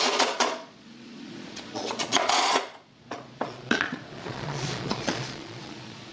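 Cordless impact driver driving two screws into a pine board, each run lasting under a second, about two seconds apart, followed by a few light knocks of wood on the workbench.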